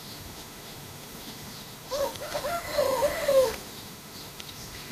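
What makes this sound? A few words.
rooster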